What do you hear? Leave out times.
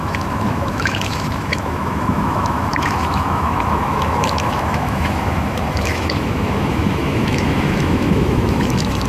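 Water washing and sloshing against rocks at the shoreline, a steady wash with scattered short splashes.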